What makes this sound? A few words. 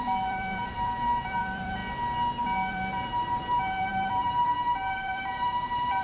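fire truck siren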